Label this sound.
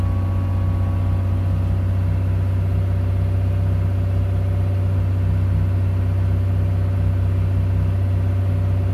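car engine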